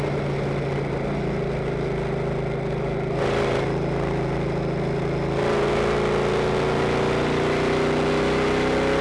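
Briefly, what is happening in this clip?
Race car's engine running hard at speed on a lap of an oval, recorded on board and very loud. Its pitch slowly climbs and drops back a few times.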